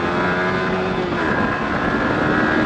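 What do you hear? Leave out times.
Yamaha R15 V3 single-cylinder sport bike accelerating hard from a standing start, its engine pitch climbing in each gear and dropping at each upshift, with wind rush growing as speed builds.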